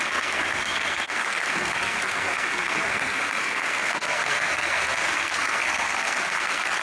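A large concert-hall audience applauding steadily, with two brief dips in the loudness.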